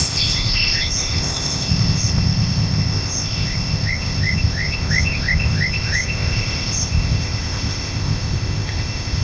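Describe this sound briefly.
Pond-side ambience: birds chirping in short rapid trills and frogs calling, over a steady high-pitched insect drone and a low rumble.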